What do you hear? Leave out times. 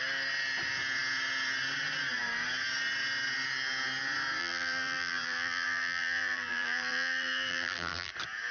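Ski-Doo Summit two-stroke snowmobile engine revving up and down under load in deep snow, its pitch rising and falling with the throttle.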